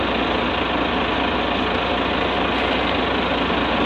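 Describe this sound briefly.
Engine idling steadily, an even drone that does not change.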